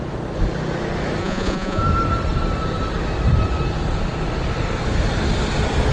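Steady road traffic noise from cars, a minivan and motorcycles passing close by, with wind rumbling on the microphone.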